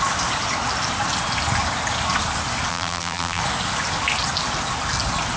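Small garden water fountain splashing steadily, with scattered ticks of droplets falling through the steady patter.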